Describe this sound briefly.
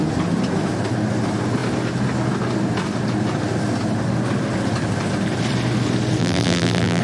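Tracked all-terrain vehicle under way, its engine giving a steady, even drone with a light clatter running through it, heard from riders on top of the hull.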